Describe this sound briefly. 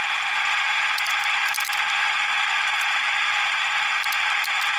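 A steady hum with several faint tones, under scattered small clicks and taps of a soldering iron tip and tools against the pins of an amplifier's Darlington power pack during desoldering.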